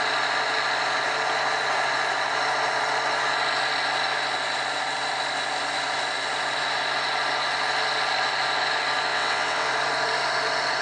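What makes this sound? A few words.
machine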